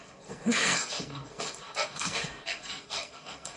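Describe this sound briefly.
Small white spitz-type dog wiping its face and rubbing its body on a towel: scratchy rustling of fur on cloth.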